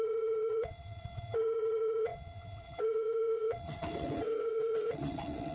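Railway level-crossing warning alarm sounding its alternating two-tone signal, a low note and a higher note each held about three-quarters of a second, signalling an approaching train. From about three and a half seconds in, a KRL electric commuter train adds a rumble as it runs into the crossing.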